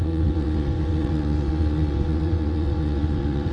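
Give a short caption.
Cabin sound of a Boeing 737-700 climbing just after takeoff: its CFM56-7B turbofan engines at climb thrust make a loud, steady drone with a strong humming tone and several fainter steady tones.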